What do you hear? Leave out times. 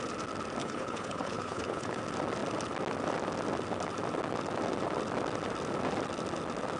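Motorcycle riding along a mountain road, heard from the rider's on-bike camera: engine running under wind and road noise, with a steady high whine.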